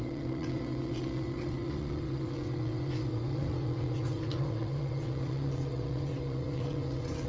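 Steady hum of dairy-barn machinery running during milking, made of several constant tones, with faint scattered clicks.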